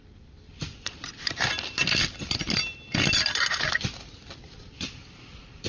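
Small loose stones clicking and crunching against each other as a gloved hand rakes through rocky gravel. The clicks come in a dense cluster starting about half a second in, then die down to a few single clicks.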